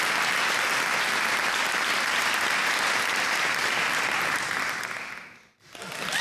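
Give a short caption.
Crowd applauding steadily.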